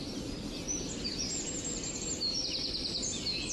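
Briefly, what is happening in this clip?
Small birds chirping faintly in the background.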